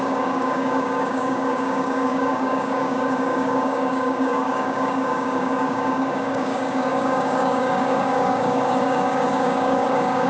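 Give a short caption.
Arcobaleno AEX18 tabletop pasta extruder running under load as it extrudes pasta, with its cutter attachment spinning at the die.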